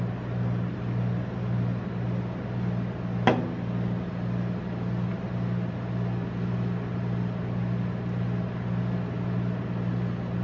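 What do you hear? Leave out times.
Steady low hum of the ice-cream-roll machine's refrigeration compressor under its steel cold plate.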